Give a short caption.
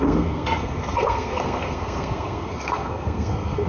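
Liquid clay slip poured from a bucket into plaster moulds, over a steady low hum.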